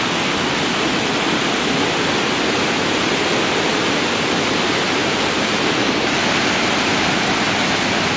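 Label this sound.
waterfall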